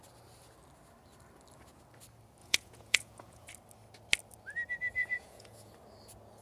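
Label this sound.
finger snap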